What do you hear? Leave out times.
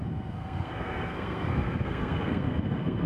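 Boeing 777-200ER twin jet engines on landing approach.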